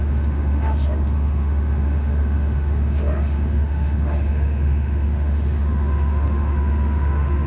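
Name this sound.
airplane cabin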